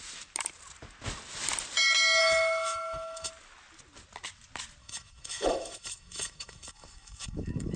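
Scattered knocks, and a piece of metal struck about one and a half seconds in, ringing loudly and dying away over about a second and a half; a fainter ringing tone sounds near the end.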